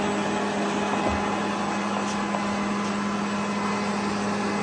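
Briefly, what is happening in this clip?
Robot vacuum cleaner running: a steady motor hum with an even whirring hiss.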